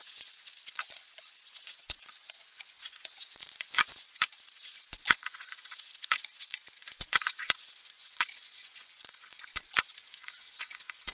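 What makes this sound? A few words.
handling noise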